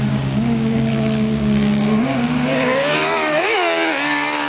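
Kart cross engine running hard on a dirt track. About halfway through its pitch climbs sharply as it revs up, with a brief rev spike, then it holds a high, steady note.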